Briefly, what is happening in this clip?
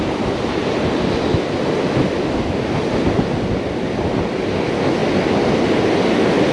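Ocean surf breaking and washing up the beach in a steady, continuous rush, with wind buffeting the microphone.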